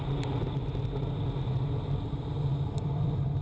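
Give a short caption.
Steady, loud wind rumble buffeting a handlebar-mounted camera's microphone as a road bike descends at speed, mixed with the rush of tyres on tarmac. It is an unbroken low roar with no distinct events.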